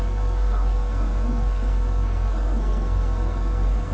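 Steady low electrical hum with a faint buzz of higher steady tones over it; no speech.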